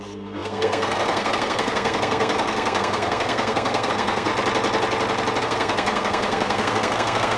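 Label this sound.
overlock machine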